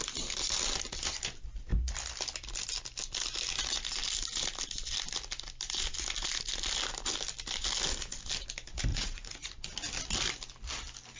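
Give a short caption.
Foil wrappers of Bowman Draft baseball card packs being torn open and crinkled, with the cards handled between them. The rustling comes in spells.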